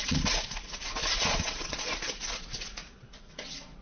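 A trading-card pack's plastic wrapper being torn open and crinkled by hand, with a low thud just after the start. The crinkling is loudest about one and a half seconds in and fades near the end as the cards come out.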